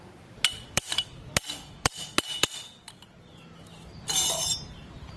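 About six sharp, ringing metal taps of a hammer on a bicycle suspension fork over roughly two seconds, followed by a short scrape and a clink of metal parts near the end.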